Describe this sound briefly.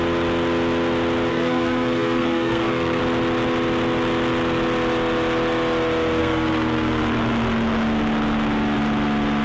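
Powered parachute's engine and propeller running steadily in flight, heard from on board.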